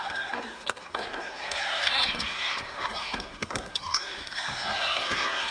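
Futsal play on a wooden indoor court: several sharp kicks of the ball and short squeaks of players' shoes on the floor, with players shouting.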